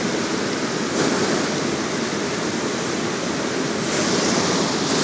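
Paintbrush scrubbing oil paint onto a slick, oil-primed MDF panel: a steady scratchy rustle, with a couple of brief faint scrapes.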